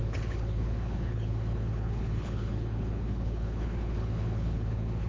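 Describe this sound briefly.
Lobster boat's inboard engine running steadily under way, with an even, low drone.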